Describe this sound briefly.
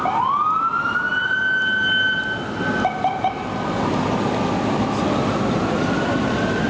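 Sirens of FDNY fire apparatus responding on a run. Long slow wails rise and fall.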